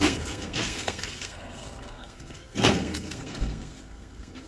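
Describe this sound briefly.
Baby chinchillas moving about in wood-shaving bedding, with soft chirping calls.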